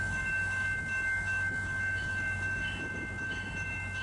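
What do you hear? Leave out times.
Railroad crossing warning bells ringing continuously, a steady high-pitched ringing that signals an approaching train while the gates lower.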